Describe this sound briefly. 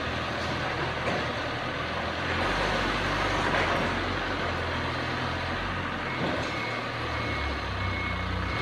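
Forklift engine running under load.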